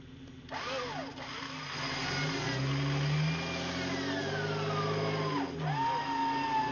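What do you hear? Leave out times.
Warn 8274 winch hauling in its line under heavy load as it pulls a Jeep Wrangler up a muddy slope, its motor and gear whine rising and falling in pitch as the load changes.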